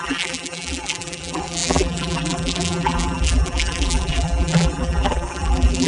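Water splashing and sloshing in a small jug as a hand dips in to rinse raw chicken pieces, with a few sharp knocks. A low steady rumble comes in about two seconds in.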